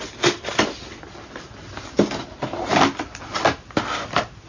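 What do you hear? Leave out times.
Cardboard and clear plastic packaging of a Pokémon card box being pulled open and handled, giving an irregular string of sharp clicks and crackles.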